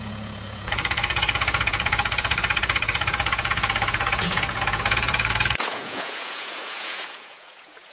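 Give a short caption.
An engine running steadily.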